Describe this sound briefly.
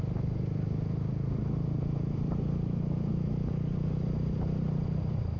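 Honda scooter's single-cylinder engine running steadily as it is ridden along, with road and wind noise.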